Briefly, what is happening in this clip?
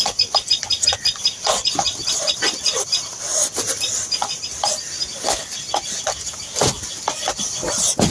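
Muscovy drake and rooster scuffling on concrete: irregular scraping, rustling feathers and wing slaps.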